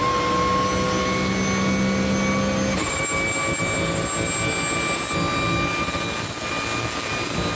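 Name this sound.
race car engine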